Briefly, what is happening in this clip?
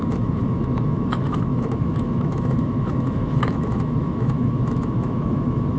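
Steady mechanical whirring drone with a faint steady tone above it, and a few light clicks of a metal exhaust tube being handled against the engine.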